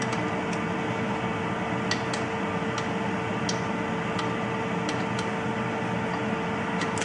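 Steady machine hum with one constant tone, like a running kitchen appliance fan. Faint scattered ticks from a fork pressing and crimping the edges of soft dough pastries sit over it.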